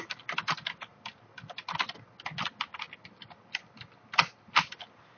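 Computer keyboard being typed on: a faint, irregular run of key clicks as a short phrase is typed, stopping shortly before the end.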